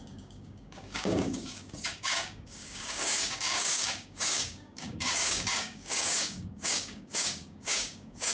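Aerosol can of brake cleaner sprayed in about a dozen short hissing bursts, coming quicker toward the end at about two a second. A single thump comes about half a second in, before the spraying.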